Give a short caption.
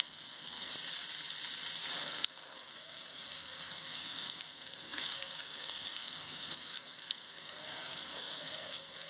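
Chopped onions sizzling in hot oil in a frying pan.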